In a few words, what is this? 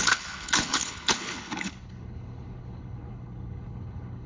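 clatter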